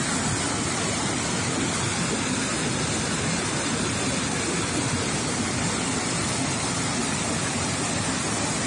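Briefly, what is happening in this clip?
Waterfall and mountain stream rushing over boulders.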